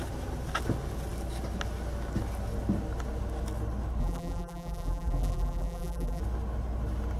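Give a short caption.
Steady low machinery hum of a cruise ship's engines and ventilation, heard inside an aft cabin, with a few light clicks from handling the camera.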